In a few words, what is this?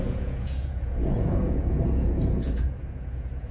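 ship engine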